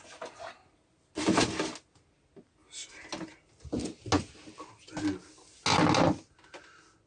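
Irregular knocks and scraping from hands working on electrical wiring inside a wooden cupboard, with the loudest burst about six seconds in as a cable is pulled through.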